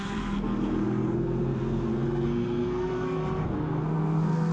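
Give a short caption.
GT race cars' engines at racing speed, several cars one after another: the pitch climbs in steps through the gear changes and falls away again as each car goes by.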